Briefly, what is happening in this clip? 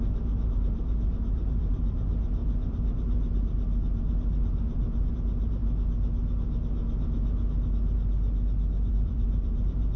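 Robinson R44 helicopter's piston engine and rotor running on the ground, heard from inside the cabin: a loud, steady low drone.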